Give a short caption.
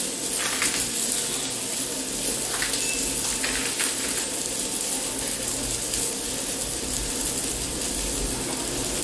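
Oat farofa frying in a nonstick pan, a soft steady sizzle with a few faint ticks.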